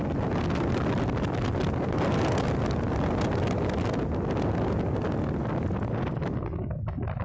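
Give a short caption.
Storm-force wind buffeting a phone microphone.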